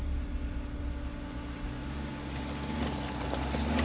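Mercedes-Maybach G 650 Landaulet's twin-turbo V12 running at low speed off-road, with the tyres crackling over stones and dirt. It grows louder near the end as the vehicle comes closer.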